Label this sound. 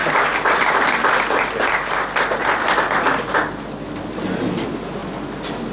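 applause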